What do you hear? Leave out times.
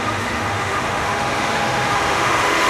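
A train rolling past at close range.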